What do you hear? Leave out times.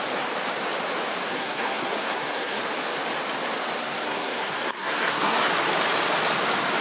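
Fast-flowing mountain river rushing over rocks in white-water rapids, a steady loud wash of water.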